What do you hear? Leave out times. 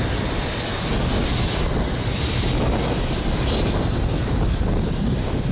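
Boeing 747 airliner's jet engines heard as it lands.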